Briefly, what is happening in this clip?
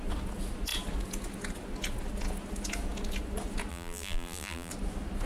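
Close-up chewing of rice and mashed okra eaten by hand: irregular wet mouth clicks and smacks.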